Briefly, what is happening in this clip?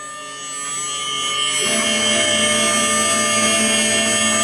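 CNC router spindle and motors running with a steady whine while carving relief in a wood panel.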